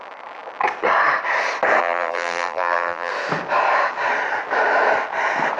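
A person panting hard into the microphone, about three quick rasping breaths a second, with a couple of sharp knocks early on.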